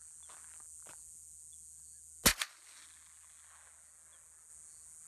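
A single shot from a 1968 Marlin 39A Golden Mountie lever-action .22 rifle, about two and a half seconds in: a sharp crack with a second, smaller crack a split second after and a brief tail.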